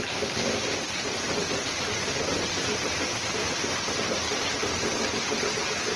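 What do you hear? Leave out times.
Heavy rain downpour, steady: rain hitting the yard with water pouring off the roof edge and out of drain spouts and a PVC pipe, splashing onto the ground.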